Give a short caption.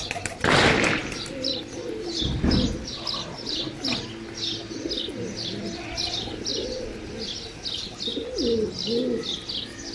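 Domestic pigeons cooing in low, wavering calls, over a steady run of rapid high chirps from small birds.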